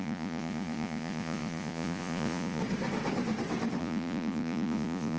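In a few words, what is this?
steam locomotive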